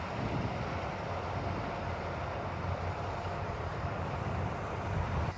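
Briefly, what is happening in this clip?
Bakhsish 930 combine harvester running steadily as it cuts wheat, a continuous engine and machinery noise heavy in the low end.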